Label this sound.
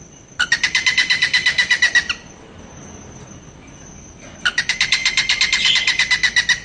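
cockatiel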